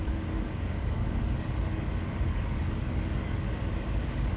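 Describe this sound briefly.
Steady road and engine noise inside a Volkswagen Eurovan's cabin while it cruises along a highway: a low, even tyre and road rumble with a faint steady hum over it.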